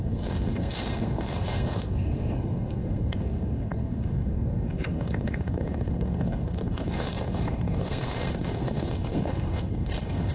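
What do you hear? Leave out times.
Metal spoon stirring split pea soup in a steel canteen cup.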